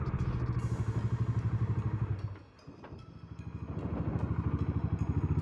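Bajaj Dominar 400 motorcycle's single-cylinder engine running at low speed with a steady pulsing beat. About two and a half seconds in the sound drops away briefly, then builds back up.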